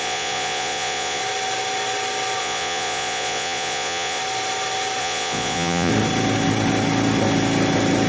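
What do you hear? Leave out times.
Harbor Freight 44991 mini mill running steadily with a whining spindle motor while an end mill cuts a radius on a metal part.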